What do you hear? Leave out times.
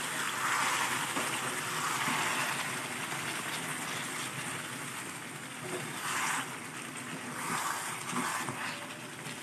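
Quail gravy sizzling and bubbling in a pan while a wooden spatula stirs through the half-cooked quail. The hiss swells and eases with the stirring, and the spatula taps the pan a few times.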